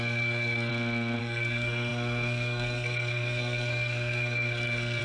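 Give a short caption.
RC airplane's engine running steadily in flight, heard close up from a camera on the plane; its buzzing drone holds a nearly steady pitch with only slight wavers.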